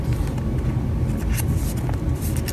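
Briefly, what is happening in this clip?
A Pokémon trading card being handled and stood upright against a stack of booster packs.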